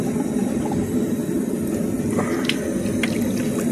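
Water running from a tap into a bathroom sink, a steady rushing, with a couple of faint clicks a little past halfway.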